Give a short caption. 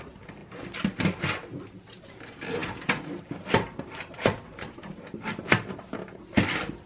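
Irregular plastic and metal clicks, knocks and rattles of hands working an optical drive and its blue plastic drive bracket loose from a Dell Precision T5500 workstation's drive bay.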